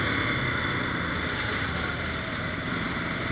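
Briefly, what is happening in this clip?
Quad (ATV) engines running at trail speed inside a rock tunnel, a steady drone.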